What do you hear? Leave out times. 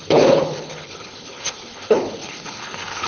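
Potato chunks and chickpeas frying in hot oil in an aluminium pressure cooker. First come a few knocks and clinks.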